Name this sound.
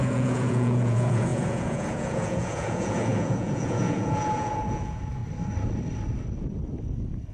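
turboprop aircraft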